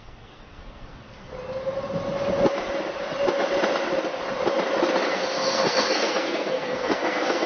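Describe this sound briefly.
Metra bilevel commuter train approaching and passing close by.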